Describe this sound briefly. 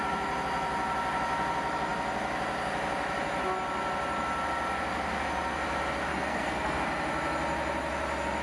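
Class 57 diesel locomotive 57313 running with its EMD 645 V12 two-stroke engine, a loud steady engine note with a whine.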